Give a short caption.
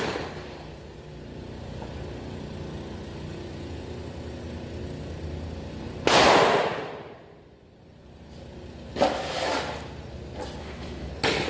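Gunshots on a shooting range.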